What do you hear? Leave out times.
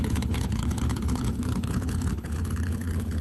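Small-block Chevy V8 of a 1987 GMC Jimmy drag truck running at low revs through side-exit exhaust, steady and loud as the truck rolls slowly. The sound fades a little as the truck moves off.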